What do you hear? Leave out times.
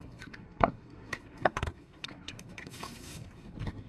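Kitchen knife chopping kimchi on a wooden cutting board.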